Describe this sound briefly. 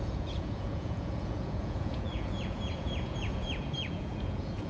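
Steady low rumble of wind on the microphone and street noise.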